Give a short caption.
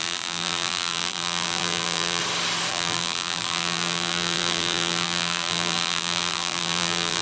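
Cordless drill spinning a Sand-O-Flex flap sander, its sandpaper strips rasping against a juniper bowl.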